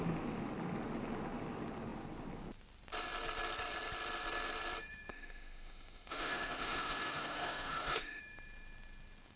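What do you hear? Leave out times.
A telephone ringing.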